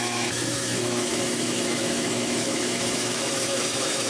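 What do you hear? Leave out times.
Bandsaw running steadily while cutting plywood, a cutting hiss riding over the motor hum and coming and going as the wood is fed through the blade.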